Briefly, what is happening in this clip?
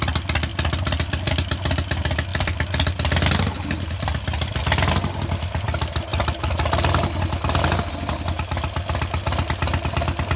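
Rebuilt Evo V-twin motorcycle engine running at idle.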